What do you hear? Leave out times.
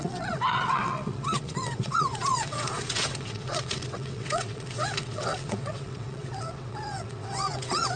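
Flat-coated retriever puppies whimpering and squeaking: many short, high, rising-and-falling whines one after another, with a few harsher, rougher cries in between.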